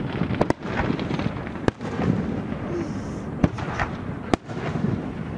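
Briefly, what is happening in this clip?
Aerial fireworks display: shells going off one after another in sharp bangs over a continuous low rumble.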